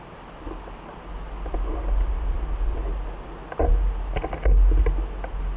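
Wind rumbling on the microphone of a bicycle-mounted camera while riding, swelling after about a second and a half and fading near the end. Two sharp knocks, about three and a half seconds in and just before five, the second the loudest, with a few light rattles between them as the bike jolts over the road.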